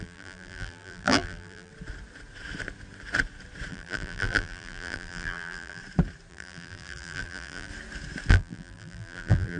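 Footsteps and gear handling of a player moving through woodland, with about six sharp knocks or cracks at irregular intervals, the loudest about a second in and near the end.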